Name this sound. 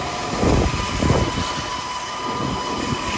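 electric train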